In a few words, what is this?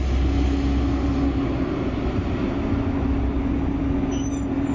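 excavator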